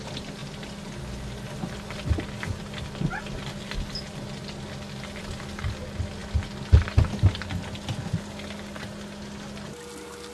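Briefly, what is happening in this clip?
Chicken pieces deep-frying in hot oil in a pan.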